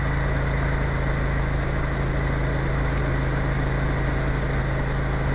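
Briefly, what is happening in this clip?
Triumph Bonneville T120's parallel-twin engine running at a steady speed as the motorcycle cruises along.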